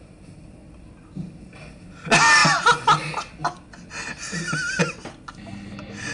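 A young man laughing hard, breaking out suddenly a little over two seconds in and going on in several loud peals that fade out after about five seconds.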